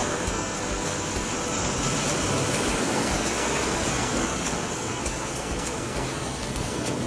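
Wind buffeting the microphone over breaking surf: a steady rushing noise with a heavy low rumble.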